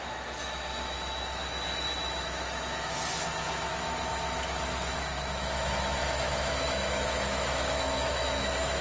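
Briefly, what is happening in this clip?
Canadian National EMD SD70 diesel locomotive running as it moves past with tank cars.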